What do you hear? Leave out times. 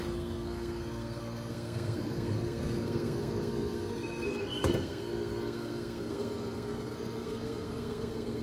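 The electric motors and hydraulic pumps of a scrap metal baler running with a steady hum.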